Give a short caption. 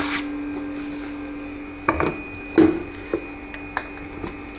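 Electric mixer grinder powdering sugar in its steel jar: a few clicks as the jar is set on the base.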